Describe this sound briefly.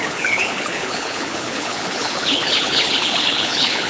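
Steady rushing of flowing water, like a stream, with a few faint short high chirps now and then.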